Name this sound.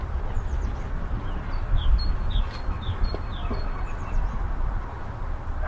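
bird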